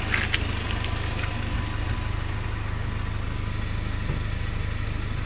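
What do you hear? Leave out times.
Car engine idling steadily while its tyre rolls over concrete.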